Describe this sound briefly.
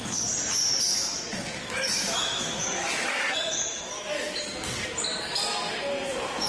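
Live basketball game sound in a gymnasium: the ball bouncing on the hardwood, sneakers squeaking, and spectators' voices and shouts echoing around the hall.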